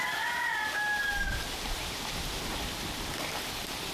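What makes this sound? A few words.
rooster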